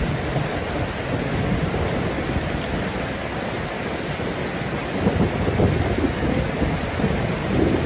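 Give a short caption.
Heavy rain pouring steadily, with low rumbles of thunder swelling and fading underneath.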